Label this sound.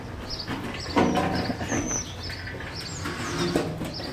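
metal window well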